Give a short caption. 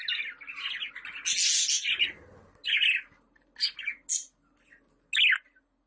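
Budgerigar warbling and chattering: a fast, jumbled stream of chirps, clicks and squawky notes in long bouts, broken by a couple of short pauses.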